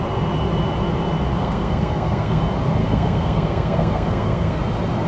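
Kintetsu electric train running at speed, heard from inside the passenger car: a steady rumble of wheels on rail with a thin, steady high tone above it.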